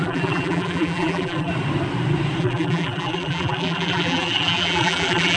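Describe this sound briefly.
Steady roadside traffic noise from passing motor vehicles.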